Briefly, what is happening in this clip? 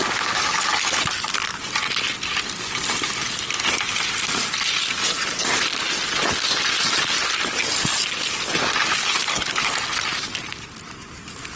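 Dry leaves and forest litter crinkling and crackling as a toy car is pushed through them by hand.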